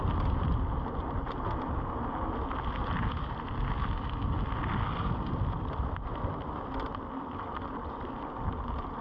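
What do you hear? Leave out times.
Mountain bike riding down a flow trail, heard from a camera on the bike or rider: steady rush of wind and rolling tyre noise, with occasional knocks as the bike goes over bumps.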